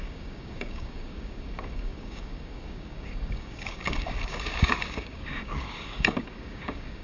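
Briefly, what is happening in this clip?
Water sloshing and splashing against a plastic sit-on-top kayak as a hooked smooth hound shark thrashes beside the hull, with scattered knocks of the fish and hands on the plastic.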